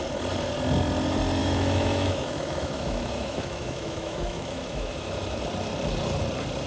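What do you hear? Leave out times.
Motorcycle engine running steadily while riding along the road, heard from on the bike.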